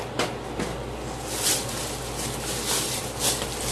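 Plastic shopping bags and packaging rustling and crinkling in a few short bursts as items are handled, over a steady low hum.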